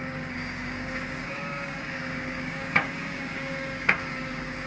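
JCB 3DX backhoe loader's diesel engine running steadily under hydraulic load as the backhoe bucket digs soil. Two sharp knocks about a second apart, around three and four seconds in.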